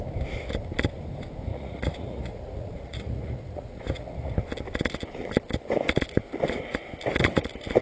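Wind rumbling on the camera's microphone, with scattered crackles and knocks that grow busier in the last few seconds. No steady motor whine.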